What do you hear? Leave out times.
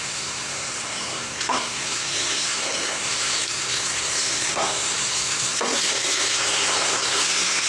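Onion and spice masala sizzling in a frying pan, with a few sharp spatula knocks.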